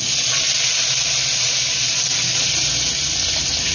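Boiled potato pieces dropped into a hot wok, setting off a loud, steady sizzle that starts suddenly and holds evenly.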